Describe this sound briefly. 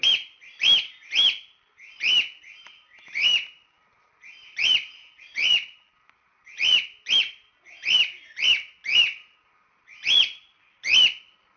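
Cockatiel calling.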